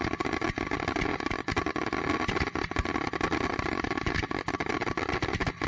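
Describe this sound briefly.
Close-range daytime fireworks barrage fired from a rack of ground mortar tubes: dense, continuous bangs and crackling merging into one loud, unbroken roar.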